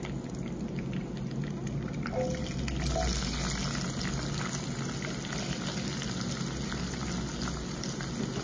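Hot oil with cumin seeds and dried red chillies sizzling in a nonstick kadai as sliced onions are dropped in; the sizzle swells about three seconds in and holds steady as the onions start to fry.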